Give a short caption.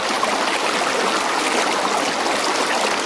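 Steady, even rushing noise with no distinct events, like flowing water or wind on the microphone.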